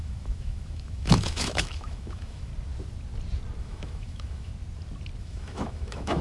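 Knocks and scuffles as a sheepshead is handled in a rubber-mesh landing net against a kayak's plastic hull: a loud knock with a short scuffle about a second in, and two lighter knocks near the end, over a low steady rumble.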